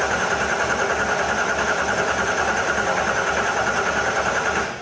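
Electric starter cranking a Case 621 loader's Cummins 5.9 six-cylinder diesel, a rapid even chug of compression strokes under a steady whine, on the first start attempt after a fuel injection pump replacement. The cranking stops about five seconds in without the engine catching.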